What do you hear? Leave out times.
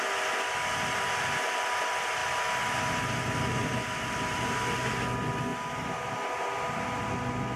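Grand-scale F-unit locomotive running steadily, heard from its cab: its engine gives a steady whine over a low rumble of the wheels on the track.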